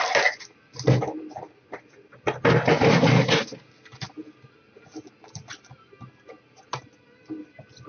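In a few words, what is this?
card packs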